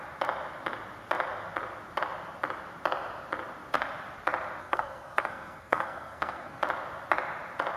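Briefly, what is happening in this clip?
A ping pong ball bounced over and over on a table-tennis paddle, the paddle flipped between hits.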